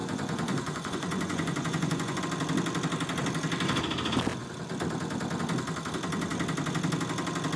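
A small motor running with a rapid, steady, engine-like rattle, dipping briefly about four and a half seconds in.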